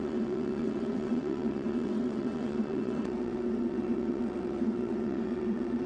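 Diesel engine of a TYM T574 compact loader tractor running at a steady speed as the tractor drives past, a loud even drone that holds one pitch.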